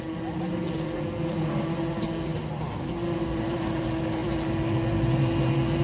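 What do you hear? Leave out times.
Honey bee colony humming, heard close up from a microphone inside the hive.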